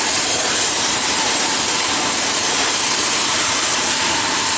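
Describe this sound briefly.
Air spade's compressed-air jet hissing loudly and steadily as it blasts soil away from tree roots and a buried pipe.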